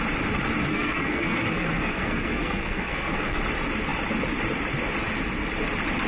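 Sea water washing and surging against the rocks of a rocky shoreline, a steady rushing noise.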